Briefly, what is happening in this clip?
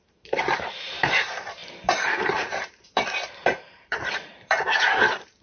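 A utensil scraping and knocking irregularly against a blender jar, working at dried smoothie caked inside it.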